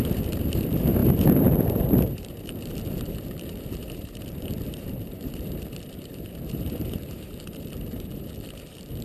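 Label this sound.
skis in snow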